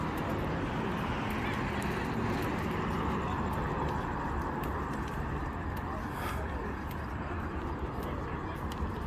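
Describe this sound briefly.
Street ambience beside a busy road: steady passing car traffic mixed with people talking nearby.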